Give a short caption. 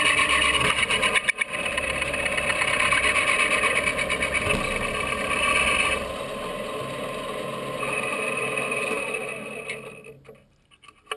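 Benchtop milling machine running.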